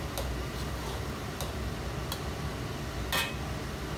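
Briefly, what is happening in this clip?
Metal spatula stirring sambal paste in a steel wok, with a few sharp clinks and scrapes of metal on metal, several early and a couple more later, over a steady low rumble.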